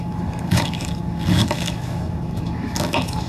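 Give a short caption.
Kitchen knife chopping celery stalks on a cutting mat.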